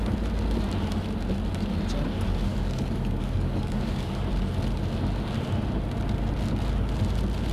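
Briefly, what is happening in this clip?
A car driving in the rain, heard from inside the cabin: a steady low engine and road drone, with the hiss of tyres on the wet road and rain on the car.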